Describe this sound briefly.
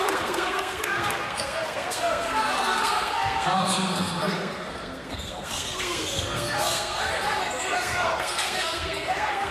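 A basketball game in a gym: a basketball bouncing on the hardwood court, mixed with steady talking and shouting from players and spectators.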